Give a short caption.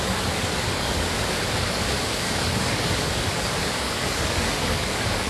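Waterfall splashing into its plunge pool: a steady rushing noise of falling water.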